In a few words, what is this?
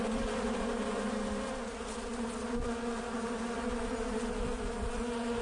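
bees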